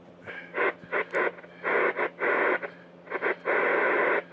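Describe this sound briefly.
RCI-2950 ten-meter radio receiving on 27.025 MHz with its squelch set.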